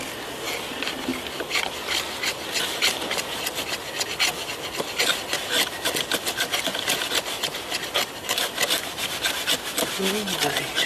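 Two knife blades shaving thin curls off dry wooden sticks to make feather sticks: quick, irregular scraping strokes, several a second, overlapping from the two carvers.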